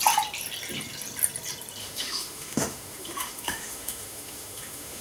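Carbonated mineral water poured from a plastic bottle into a mug, trickling and fizzing with many small ticks. About three seconds in comes one short burp, something between a hiccup and a belch.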